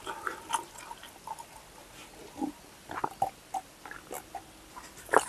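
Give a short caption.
Close mouth sounds of a man drinking from a mug.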